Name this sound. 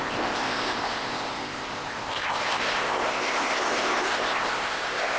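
ocean waves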